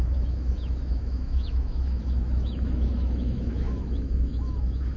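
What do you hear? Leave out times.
Rural outdoor ambience: a steady high insect drone with scattered short bird chirps, over a continuous uneven low rumble.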